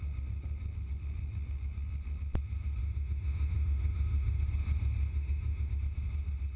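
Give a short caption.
Bell 47 G2 helicopter in flight heard from inside the cockpit: steady engine and rotor noise with a heavy low rumble.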